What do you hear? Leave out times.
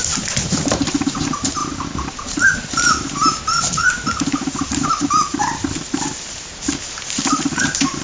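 Three-week-old Border Collie puppies play-fighting: short high squeaks and yips, repeated low grumbling growls, and scuffling with small clicks of claws and paws.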